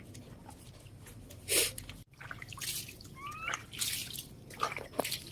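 Bath water splashing and dripping in several short bursts as a wet baby monkey is washed and lifted from a basin, with a short rising squeak about three and a half seconds in.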